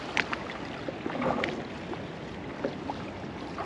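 Small waves slapping and lapping against a rigid inflatable boat's hull, with wind on the microphone. A few sharp clicks stand out, the loudest about half a second in and another about one and a half seconds in.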